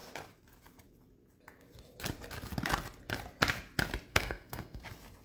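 A deck of oracle cards being shuffled by hand: after a short pause, a quick, irregular run of clicks and slaps from about two seconds in.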